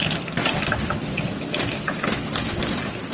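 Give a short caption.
Small clicks and creaks as a plastic plunger press is pushed slowly down by hand.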